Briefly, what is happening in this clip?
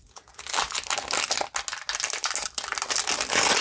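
Foil wrapper of a Pokémon card booster pack crinkling and tearing as it is worked open by hand, in irregular crackles.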